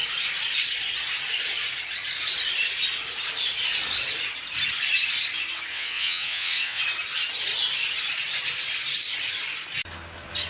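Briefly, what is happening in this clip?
Budgerigars chattering and warbling: a dense, high-pitched twittering that goes on without a break.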